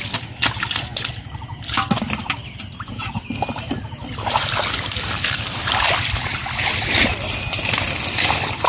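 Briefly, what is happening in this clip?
Shallow muddy water splashing sharply as a large fish thrashes in the hand.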